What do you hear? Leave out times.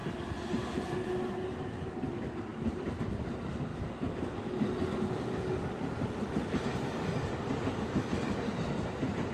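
E231 series electric train pulling away.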